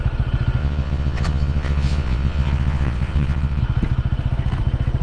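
Honda ADV scooter's single-cylinder engine running steadily with a fast, even pulse. A few light clicks sound over it.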